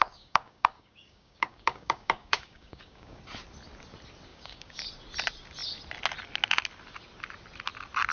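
A two-year-old dried-out chicken egg being knocked against a hard surface to crack it: two quick runs of sharp taps, about four and then five. From about three and a half seconds in, fainter crackling and clicking follow as the shell is broken and picked apart by hand.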